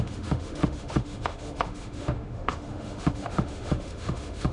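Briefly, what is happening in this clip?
A few light clinks.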